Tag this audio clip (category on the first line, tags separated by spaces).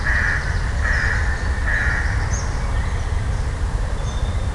Soundscapes > Nature
alice-holt-forest field-recording meadow natural-soundscape nature phenological-recording raspberry-pi soundscape